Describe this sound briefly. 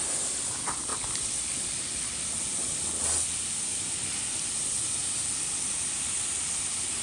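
Steady hiss of a garden hose spraying water through the fins of an outdoor AC condenser coil, rinsing out clogged hair and grime.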